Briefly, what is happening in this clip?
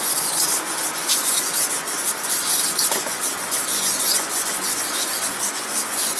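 Steel kitchen-knife blade stroked back and forth on a wet natural whetstone: a continuous gritty scraping made of many quick strokes.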